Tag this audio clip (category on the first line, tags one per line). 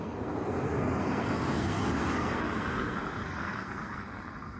Sound effects > Vehicles
engine
vehicle